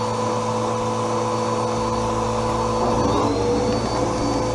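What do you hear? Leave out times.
Vacuum cleaner running as it sucks up dust from under a refrigerator, with a steady whine over a rushing of air.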